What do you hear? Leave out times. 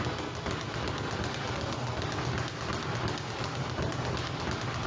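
Speed bag being punched in a fast, unbroken rhythm.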